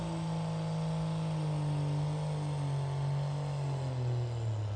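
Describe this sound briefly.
Diesel pickup engine at full throttle dragging a pulling sled.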